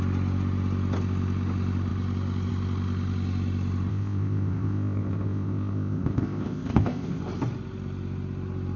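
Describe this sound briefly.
Engine of a Vermeer CTX100 stand-on mini tracked loader running steadily.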